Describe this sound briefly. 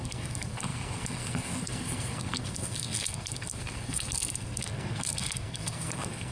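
Scattered light crackles and crunches from monkeys moving and handling things on dry ground.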